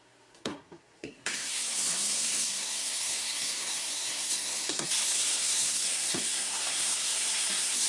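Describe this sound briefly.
Kitchen tap running loudly while an insulated stainless-steel water bottle is rinsed.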